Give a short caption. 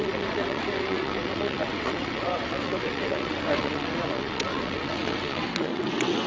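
Crowd chatter with car engines running at low speed underneath.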